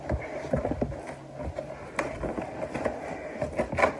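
Hands handling a cardboard shipping box on a wooden table, fingers picking at the flaps: scattered light taps, scrapes and rustles of cardboard.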